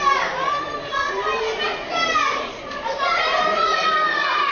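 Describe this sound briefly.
Young boys' voices shouting and calling out over one another, high-pitched and without a break.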